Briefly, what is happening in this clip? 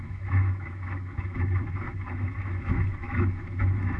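MC-Scow sailboat under way: a steady rush of water along the hull mixed with wind buffeting the onboard camera, and a few short hisses of spray or flapping now and then.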